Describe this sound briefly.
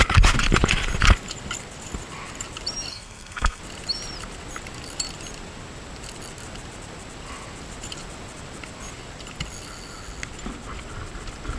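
Handling noise while unhooking a striped bass aboard a plastic fishing kayak.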